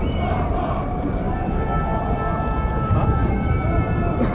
riots, Maribor, Slovenia - people's revolt
demonstrations against corrupted authorities ... police chopper arrived at the end of recording, it is just before tear gas shower, police on horses and on the ground executed violence against people
26 November 2012